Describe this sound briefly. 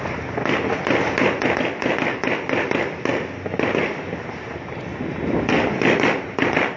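Fireworks going off.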